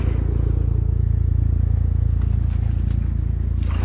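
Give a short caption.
A steady low mechanical hum.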